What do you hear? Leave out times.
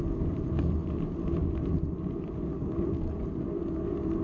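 Mountain bike rolling on a paved road: a steady hum from the knobby tyres over a rumble.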